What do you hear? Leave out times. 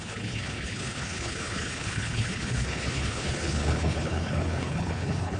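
Motor vehicle traffic: a steady low engine hum.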